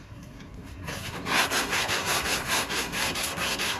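Hand wet sanding: wet-and-dry sandpaper on a cork block rubbed back and forth over the repaired nose of an epoxy sandwich windsurf board. The even strokes come about three a second and start about one and a half seconds in, after some quieter handling.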